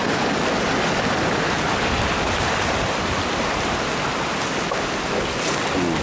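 River in spring ice drift: a steady rush of high water carrying broken ice floes, with a few light ticks of ice about four and a half to five and a half seconds in.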